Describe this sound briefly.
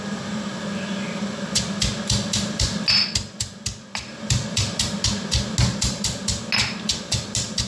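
Pestle pounding chilies and garlic in a mortar.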